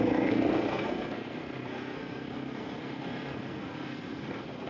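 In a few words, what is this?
motorcycle engine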